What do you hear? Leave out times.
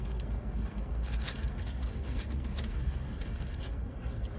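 Close-up eating sounds: crunchy fried food being bitten and chewed, with scattered crackles, over a low steady rumble inside a car.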